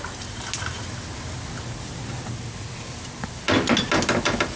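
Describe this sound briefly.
Small metal engine parts and hand tools being handled on a workbench.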